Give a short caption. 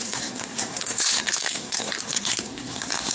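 Foil wrapper of a Yu-Gi-Oh! Metal Raiders booster pack being crinkled and torn open by hand: dense, irregular crackling and rustling of foil.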